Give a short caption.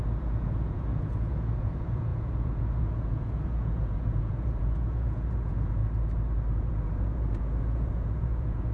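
Steady low road and engine rumble of a car driving along at speed, heard from inside the cabin.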